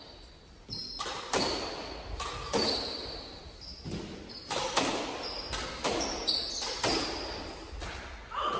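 A squash doubles rally: the ball cracking off racquets and the walls about once or twice a second, each hit echoing around the enclosed court. Short high squeaks of court shoes on the hardwood floor fall between the hits.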